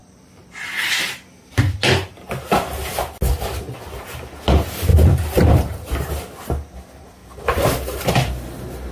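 Irregular wooden knocks and thumps as tiles and tools are handled on and around a plywood platform, loudest about four and a half to five and a half seconds in. A short rustling hiss comes about half a second in.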